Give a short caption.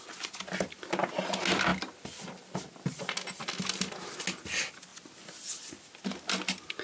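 Objects being handled and set down on a workbench, a multimeter moved aside and a spiral-bound notepad laid down.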